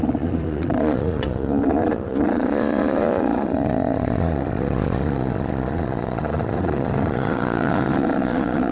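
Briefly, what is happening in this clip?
Trail motorcycle engines running and revving, rising and falling in pitch.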